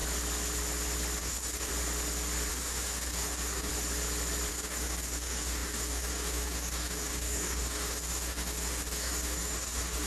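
Loud, steady electrical hum and hiss that switches in and out abruptly in place of the speech: the programme's audio has dropped out, leaving only noise from the recording chain.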